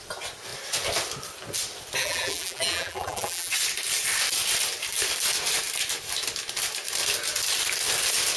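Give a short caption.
Christmas wrapping paper being handled and torn open: irregular crinkling, rustling and ripping.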